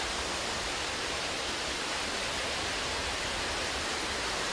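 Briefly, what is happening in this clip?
Ocean surf breaking and washing up the beach: a steady rushing noise.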